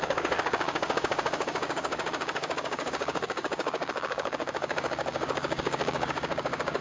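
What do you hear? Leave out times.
Light helicopter's rotor and engine running loud and steady.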